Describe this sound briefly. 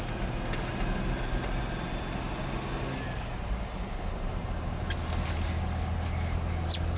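Car engine heard from inside the cabin while driving through the gears, its pitch climbing in two long stretches of acceleration, with a tick audible between the gear shifts. Several short sharp clicks stand out along the way.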